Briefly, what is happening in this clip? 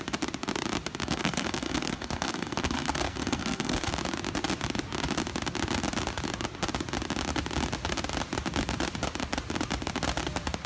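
Aerial fireworks finale barrage: shells bursting in rapid, overlapping succession with crackling stars and deep rumbling booms, with no pause between them.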